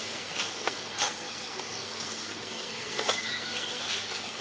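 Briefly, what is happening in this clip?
Outdoor ambience of insects buzzing.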